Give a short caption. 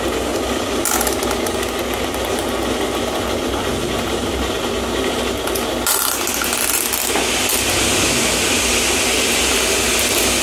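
Metal hand-held idiyappam (string hopper) press being loaded and squeezed: a few sharp clicks.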